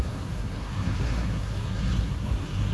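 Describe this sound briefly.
Long-tail boat's engine running steadily under way, a low, even engine note.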